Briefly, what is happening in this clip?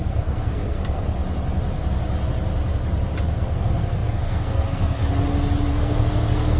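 Semi truck's diesel engine running with a steady low rumble as the truck drives slowly.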